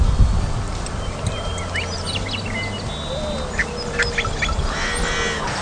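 Birds calling: scattered short chirps and quick calls throughout, with a denser stretch of calls near the end, over a faint low rumble.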